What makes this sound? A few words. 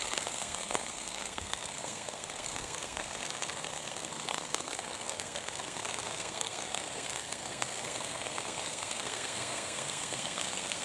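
rain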